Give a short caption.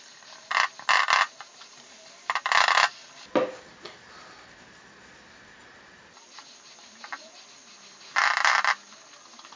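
Scattered metallic clinks and knocks, a few ringing on briefly, as cast-iron stove parts made from manhole covers and frames are handled and brushed with heat-resistant paint.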